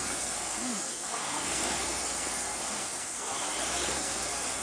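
Indoor rowing machine's air-resistance fan flywheel whooshing, swelling with each drive stroke about every two seconds.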